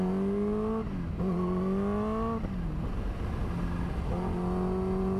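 Motorcycle engine accelerating through the gears, with wind rushing past. Its note climbs, drops at a gear change about a second in, climbs again and drops a second time near the middle, then holds a steady pitch.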